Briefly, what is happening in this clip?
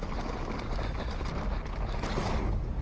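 Downhill mountain bike ridden fast on a race course.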